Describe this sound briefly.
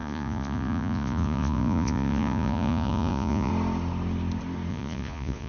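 A motor vehicle passing by.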